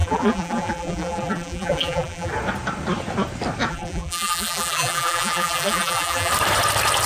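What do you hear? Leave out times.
Chicken legs sizzling and crackling in hot oil in a cast-iron pot.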